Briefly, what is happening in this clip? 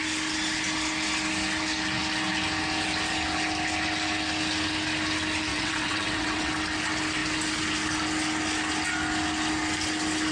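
5-ton-per-day flake ice machine's ice generator running: a steady hum under an even rush of water inside the freezing drum, where the rotating blade scrapes off ice flakes.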